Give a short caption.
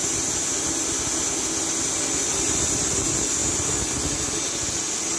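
Carpathian SM 110 band sawmill, driven by an 11 kW electric motor, running with its band blade cutting through a squared log. The noise is steady and loud, with a strong high-pitched hiss.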